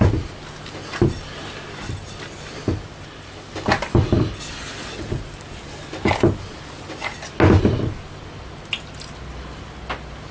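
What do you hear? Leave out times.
Gloved hands kneading and squeezing soft cookie dough in a glass mixing bowl: quiet squishing with scattered knocks against the bowl.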